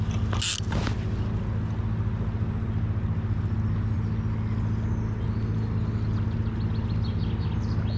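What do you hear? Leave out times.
A steady low engine drone, unchanging throughout.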